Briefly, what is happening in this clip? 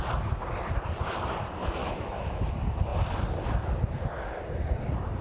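Panavia Tornado jet engines running loud as the jet speeds along the runway.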